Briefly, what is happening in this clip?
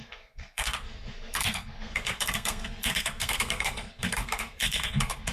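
Fast, continuous typing on a custom mechanical keyboard (YMDK Wings hotswap board with Akko Jelly Black linear switches and Akko Neon keycaps): a dense run of key clacks.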